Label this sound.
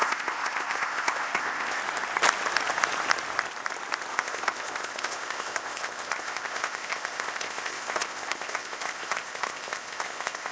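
audience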